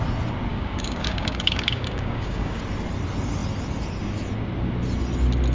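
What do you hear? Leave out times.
Aerosol spray-paint can hissing in on-off bursts as a graffiti outline is sprayed onto a steel shipping container.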